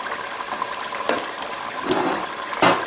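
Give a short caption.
Grated carrots for halwa simmering in their liquid in an aluminium pot, bubbling and hissing steadily, while a metal spoon stirs and knocks against the pan now and then.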